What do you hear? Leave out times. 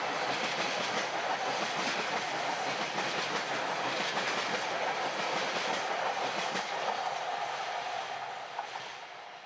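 Freight train of tank wagons passing close by.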